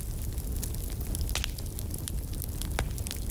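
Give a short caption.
Fire crackling: irregular sharp pops and snaps over a steady low noise.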